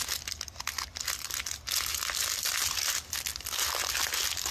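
Clear plastic packaging around a strip of diamond-painting gem bags crinkling and crackling as it is turned over and handled, a dense run of small crackles.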